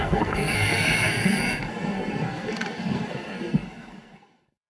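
Scuba diver breathing through a regulator, heard underwater: gurgling exhaled bubbles and a hiss of inhaling about half a second in, with the sound fading out to silence near the end.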